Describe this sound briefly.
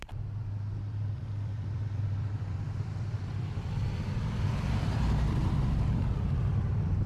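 A 1966 Ford F250's 390 V8 running steadily as the pickup drives down a road, with tyre and road noise.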